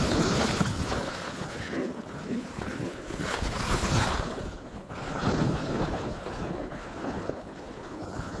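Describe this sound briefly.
Skis scraping over packed, chopped-up snow through a series of turns, the noise swelling with each turn, with wind noise on the microphone.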